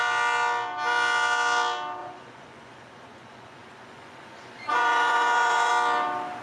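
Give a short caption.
Diesel freight locomotive's multi-note air horn sounding six blasts.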